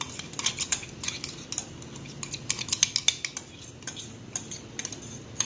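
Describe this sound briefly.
A metal spoon scraping and clinking against the inside of a stainless-steel mixer-grinder jar and a small bowl as thick ground paste is scooped out: many quick, irregular clicks and scrapes.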